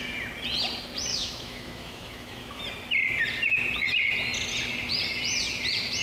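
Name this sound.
bird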